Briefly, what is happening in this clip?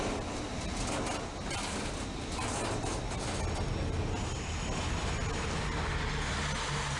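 A train moving through a station.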